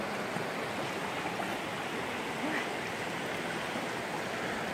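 Fast-flowing mountain river rushing over its stony bed: a steady, even rush of water.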